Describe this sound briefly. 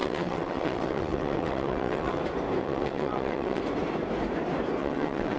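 A vintage New York City subway car running along the track, heard from inside the car: a steady loud rumble with scattered wheel clicks.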